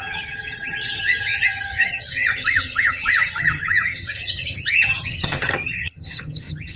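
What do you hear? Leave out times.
Cockatiels whistling and chirping.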